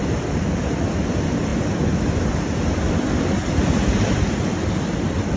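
Ocean surf breaking and washing onto a rocky shore, a steady rushing noise, with wind rumbling on the microphone.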